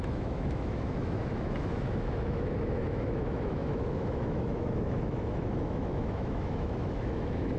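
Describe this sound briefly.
Wind rushing over the microphone and urethane skateboard wheels rolling on asphalt at downhill racing speed: a steady, loud rush.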